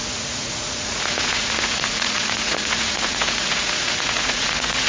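Steady hiss and low hum of an old film soundtrack running blank, with irregular crackling clicks and pops that begin about a second in.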